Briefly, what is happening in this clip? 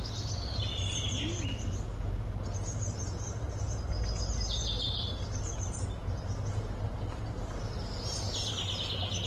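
Birds chirping and calling over a steady low background hum.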